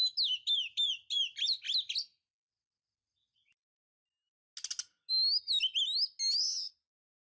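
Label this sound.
magpie-robin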